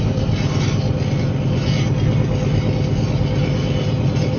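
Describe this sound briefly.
Steady engine drone of the boat the recording is made from.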